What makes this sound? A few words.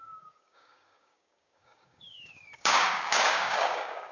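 shotgun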